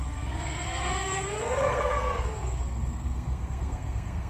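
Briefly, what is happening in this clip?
Quadcopter's brushless motors and propellers whining as the throttle changes.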